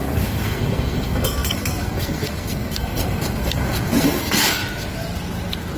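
Vegetables being grated by hand on a grater set in a steel bowl: scattered sharp clinks and taps of metal, and a short rasping scrape about four seconds in, over a steady low street rumble.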